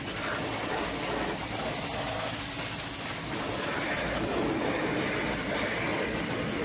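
Pressure-washer jet spraying a truck's windshield and cab roof: a steady hiss of water spattering on glass and metal. It grows a little louder about halfway through.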